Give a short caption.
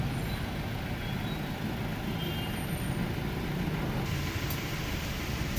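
Steady low rumble of outdoor street noise.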